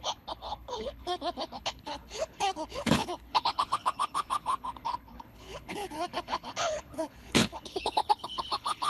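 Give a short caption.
Baby laughing in several bouts of quick, repeated giggles.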